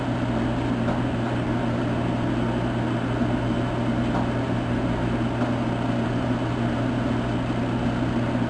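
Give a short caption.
Steady background hum with a hiss over it, unchanging, with no distinct clicks or events.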